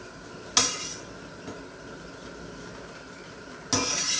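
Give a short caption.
Metal knife blade clinking and scraping against a dark metal frying pan as fried pieces are lifted out onto a plate.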